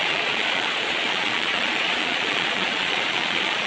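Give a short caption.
Heavy monsoon rain pouring steadily, a dense even hiss of downpour on roofs and palms.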